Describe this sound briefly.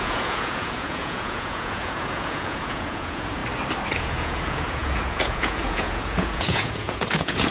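Street traffic noise.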